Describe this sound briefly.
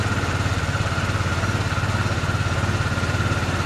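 A small engine idling steadily.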